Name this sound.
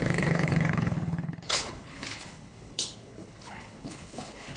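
motorcycle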